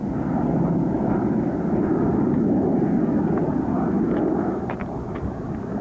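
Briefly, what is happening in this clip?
Aircraft engines heard from the ground as a plane flies past at a distance: a steady low rumble.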